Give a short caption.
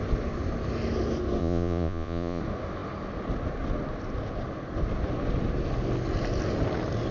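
Loud steady low rumble of wind on the microphone mixed with car traffic passing in the adjacent bridge lanes.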